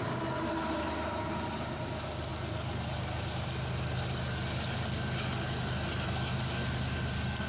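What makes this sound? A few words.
freight train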